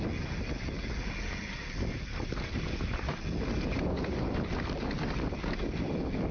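Wind buffeting the microphone over the rumble of a Polygon Siskiu T7 full-suspension mountain bike's tyres on a dirt singletrack descent, with a steady clatter of small knocks as the bike rides over bumps.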